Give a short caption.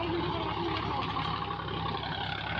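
Sonalika tractor's diesel engine running steadily under load while it drives an Amar rotavator through the soil.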